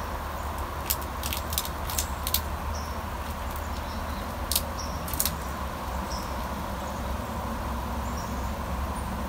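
Blue jay's beak clicking against whole peanuts in the shell on a wooden rail: a run of sharp clicks starting about a second in, then two more about four and a half seconds in. Faint distant bird chirps and a steady low rumble lie underneath.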